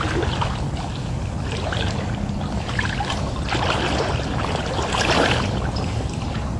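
Water sloshing and splashing in irregular swells as a person wades knee-deep through a river current in chest waders, over a steady low rumble.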